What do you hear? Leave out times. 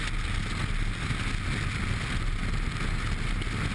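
Car driving fast on a wet track, heard from a camera mounted outside at wheel height: a steady rush of wind and the hiss of the tyre throwing spray, over a low engine rumble.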